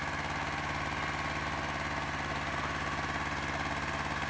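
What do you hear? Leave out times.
Farm tractor engine running steadily under load as it pulls a ridging implement through tilled soil to form planting beds.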